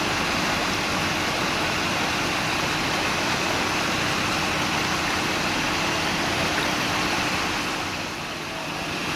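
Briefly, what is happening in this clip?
Floodwater rushing steadily along a flooded street, a continuous wash of flowing water, with a low steady engine hum underneath from a pickup truck idling in the water.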